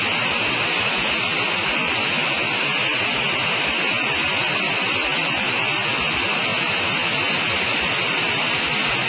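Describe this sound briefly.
Steady in-flight cockpit noise of a Sonerai I single-seat light aircraft: the engine and propeller running at an even cruise setting, blended with the rush of air, unchanging throughout.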